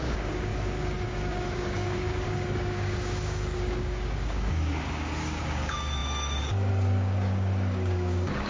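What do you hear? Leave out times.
Engines of asphalt paving machinery and trucks running, a steady low drone that changes abruptly several times.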